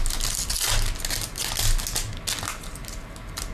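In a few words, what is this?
card pack wrapper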